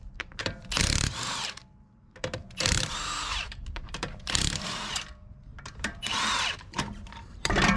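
A Milwaukee cordless impact wrench loosening a car's wheel bolts. It runs in about six short bursts, each under a second, with brief pauses and small clicks between them.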